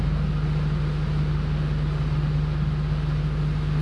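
A steady low hum with one constant tone, over an even hiss: the room's background drone, unchanged throughout.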